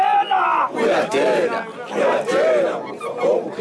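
A crowd of Zulu amabutho warriors chanting and shouting together in short repeated phrases, many men's voices rising and falling in unison.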